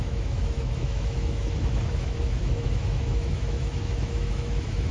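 Semi truck driving on a wet highway, heard inside the cab: a steady low engine and road rumble with a faint steady tone above it and a constant hiss of tyres on the wet road.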